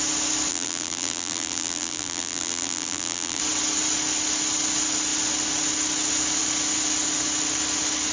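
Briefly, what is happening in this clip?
Steady rushing hiss of a stream of cobblestones pouring into a barge's steel hold, over a steady machine hum.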